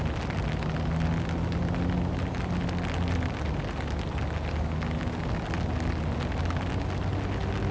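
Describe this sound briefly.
Steady rain falling, an even hiss.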